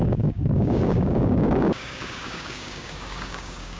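Wind buffeting the microphone with a loud, low rumble that cuts off abruptly about halfway through, leaving a quieter, steady outdoor hiss.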